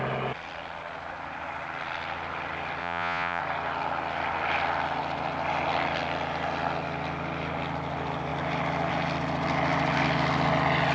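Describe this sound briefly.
Small two-bladed helicopter's rotor and engine running steadily as it flies in low and hovers near the ground.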